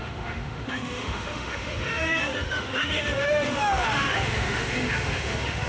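Street sounds: voices calling out loudly for a few seconds in the middle, over a steady low rumble of motorcycle engines.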